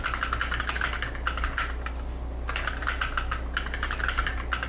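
Typing on a computer keyboard: two quick runs of key clicks with a short pause about two seconds in, over a faint steady low hum.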